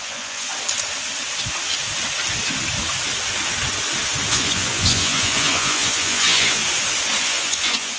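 Raw chicken pieces going into hot oil and tomato-chilli masala in a large metal pot, sizzling steadily, with a few light clicks and knocks.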